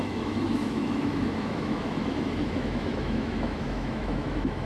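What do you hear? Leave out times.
Diesel multiple unit passing close alongside the platform, its engine and wheels running on the rails.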